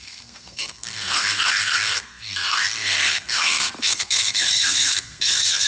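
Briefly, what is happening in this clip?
Electric nail drill with a white cone-shaped bit grinding acrylic nail extensions in repeated short passes, a high-pitched grinding whose pitch wavers as the bit presses on and lifts off the nail, with brief quieter gaps between passes.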